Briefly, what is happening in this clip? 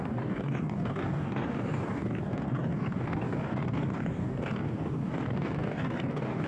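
Steady wind rush on the microphone of a motorcycle riding at road speed, with the bike's running noise beneath it.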